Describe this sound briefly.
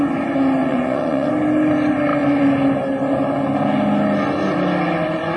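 Racing car engine running at speed.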